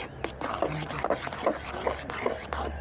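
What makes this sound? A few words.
spoon in pan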